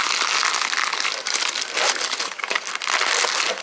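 Clear plastic bag crinkling as a metal part inside it is handled and unwrapped, a continuous crackle with many small sharp clicks.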